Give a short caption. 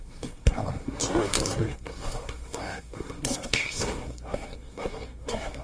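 Handling noise around a CPR training manikin.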